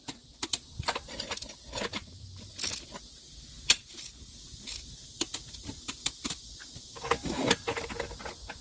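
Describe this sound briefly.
A long torque wrench and socket working the steel lug nuts on a motorhome's aluminium rear wheel, giving irregular sharp metallic clicks and short runs of rapid ratcheting as the nuts are tightened one after another.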